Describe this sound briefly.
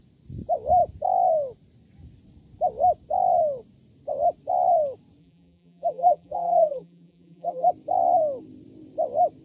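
Spotted dove (tekukur) cooing.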